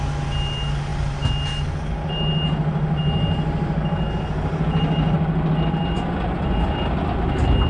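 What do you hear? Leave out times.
Diesel engine of a tractor-trailer truck running steadily while the rig reverses.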